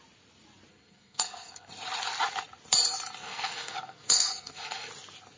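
A hand mixing chopped banana-stem pieces with turmeric and salt in a stainless steel bowl: wet pieces scraping and rustling against the metal, with three sharp clinks against the steel. It starts about one and a half seconds in and dies away near the end.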